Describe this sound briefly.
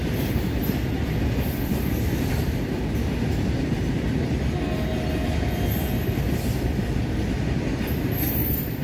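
Freight train's hopper wagons rolling past at speed: a steady heavy rumble and clatter of wheels on rail, with high-pitched wheel squeals coming and going.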